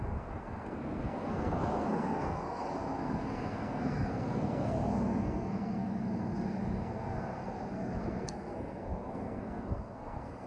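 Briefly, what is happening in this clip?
Wind rushing over the microphone of a camera on a moving e-bike, over a steady low road and tyre rumble. Several vehicles pass in the next lane, each swelling and fading.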